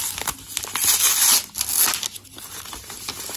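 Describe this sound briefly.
Paper and foil wrapping of a chocolate bar being unfolded and torn open by hand, crinkling and rustling in irregular bursts.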